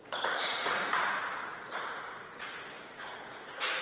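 Table tennis rally: a celluloid-type ball hitting the table and the players' rubber-faced bats, about seven sharp ticks spaced roughly half a second to a second apart, some with a short high ping, echoing in a large hall.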